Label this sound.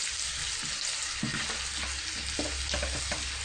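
deep frying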